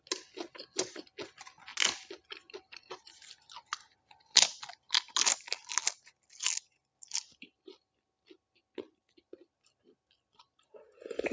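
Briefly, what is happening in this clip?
Close-miked chewing and crunching of a meal of rice with crisp fried topping, papad and curry, with wet mouth sounds and clicks.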